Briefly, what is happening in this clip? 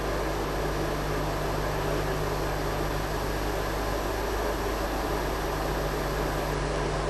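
Steady hiss with a low electrical hum, unchanging throughout: background noise of an old video recording, with no distinct animal call heard.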